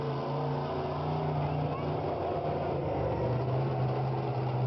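Bigfoot monster truck's engine running loud and steady, its pitch dipping slightly about three seconds in.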